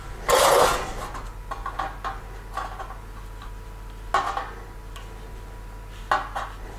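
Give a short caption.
Brief scraping and handling noise on a sheet-metal blank.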